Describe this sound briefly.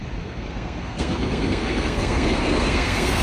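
JR Freight EF210 electric locomotive hauling a container freight train, approaching at speed; the rumble of its wheels on the rails grows steadily louder.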